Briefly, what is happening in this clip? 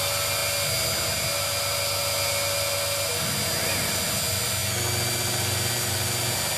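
CNC mill running a cutting program: the spindle runs at speed with a steady high whine.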